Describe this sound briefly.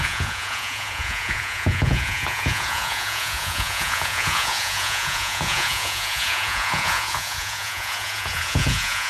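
Raw chicken pieces and sliced onions sizzling in oil in a wok on high heat, a steady frying hiss with irregular knocks and scrapes of a wooden spatula against the pan as they are stirred. The chicken is being sautéed so its own water cooks off.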